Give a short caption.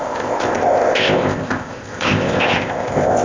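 Skateboard wheels rolling over a concrete skatepark surface, with several sharp clacks of the board.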